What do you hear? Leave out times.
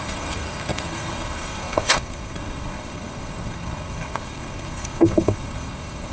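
Sharp metal knocks and clicks of a gear shift selector shaft being handled and fitted against a Gilera Sport 150's aluminium crankcase.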